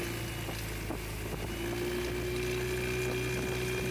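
Motorboat's outboard engine running at a steady speed, an even drone with a thin whine above it.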